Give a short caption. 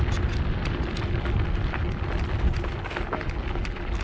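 Bicycle tyres rolling over a gravel road, with fine crackling from the stones.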